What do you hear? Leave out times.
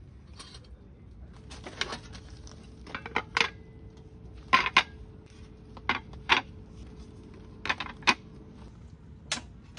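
Kitchenware being handled.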